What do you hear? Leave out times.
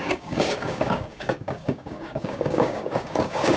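Cardboard box being opened and its cardboard insert pulled out: irregular rustling, scraping and light taps of cardboard handled by hand.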